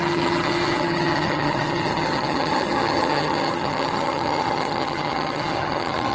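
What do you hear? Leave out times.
Sur-Ron X electric dirt bike's motor and drivetrain whining as it rides, the pitch sinking slowly as the bike eases off.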